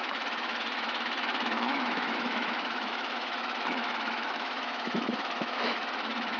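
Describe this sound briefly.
Steady cockpit noise of a Robinson R22 helicopter in flight: engine and rotor running evenly, loud and unbroken.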